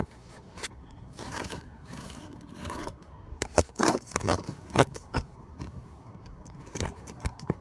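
Handling noise of a handheld phone: fingers rubbing and knocking on the body close to the microphone, giving irregular scrapes and sharp clicks. They come thickest about three and a half to four and a half seconds in, then thin out to a few fainter rubs.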